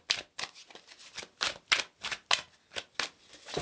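A deck of tarot cards being shuffled by hand: a run of quick, irregular card slaps and riffles, several a second.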